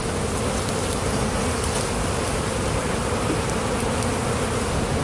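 Honeybees buzzing steadily over an open hive box, a steady hum from the colony, with a few faint ticks.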